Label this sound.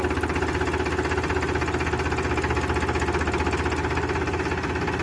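tractor engine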